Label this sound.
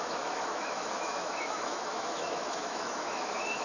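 bird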